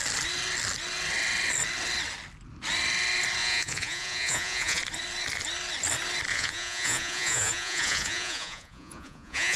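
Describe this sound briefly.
Handheld electric fish scaler running, a steady motor hum under the scratchy rasp of its spinning head stripping scales off a large sheepshead. It stops briefly and starts again several times.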